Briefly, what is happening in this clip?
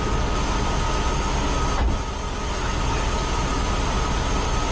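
A truck's engine idling steadily, running again after a new starter was fitted.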